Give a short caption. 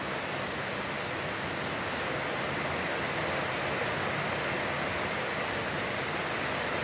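Heavy, constant rain falling, a steady even hiss with no breaks or thunder claps.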